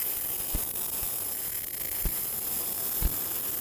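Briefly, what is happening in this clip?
MIG welding arc from a TOPGUN MIG-315VS welder running a fillet bead on a steel T-joint.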